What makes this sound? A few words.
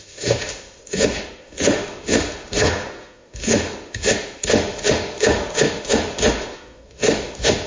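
knife chopping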